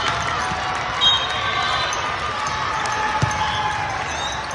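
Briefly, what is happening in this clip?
Indoor volleyball rally in a large hall: sharp ball hits.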